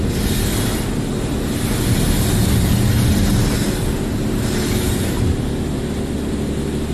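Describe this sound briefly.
Monorail in-bay automatic car wash spraying the car, heard from inside the cabin: washes of spray hiss swell and fade several times as the spray passes over, over a steady low hum of the wash machinery.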